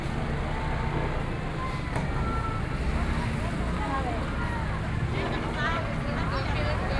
Yongyi St., Xiaogang Dist. - Walking in traditional markets
Walking in traditional markets, Traffic Sound